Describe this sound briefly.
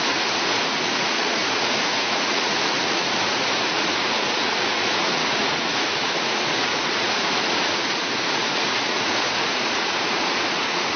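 Floodwater rushing and churning in a swollen forest stream after a summer thunderstorm, a loud, steady roar of whitewater.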